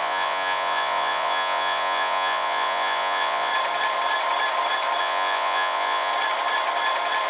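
Simulated Class 67 diesel engine sound from a DCC sound decoder in a Hornby OO-gauge model, played through two small bass speakers fitted in the fuel tanks. A steady engine sound with a high whine on top, as the model draws to a stop with its coach.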